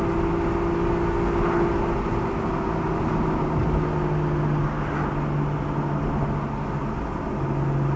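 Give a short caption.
The Aston Martin V12 Vantage S's naturally aspirated V12 running at part throttle on the move, with road and wind noise.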